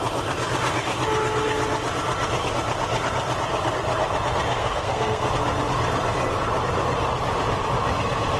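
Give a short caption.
ALCo-type Indian Railways diesel locomotives running under power with a steady low engine chug.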